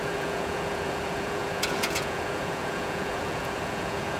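Steady engine and airflow noise in a Boeing 737 Classic full flight simulator's cockpit during the climb after takeoff, with a constant hum under it. Three quick clicks come close together about two seconds in.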